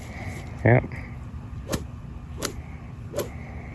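Golf club swung one-handed down into tall grass, three short faint swishes about three quarters of a second apart as it chops through the stalks.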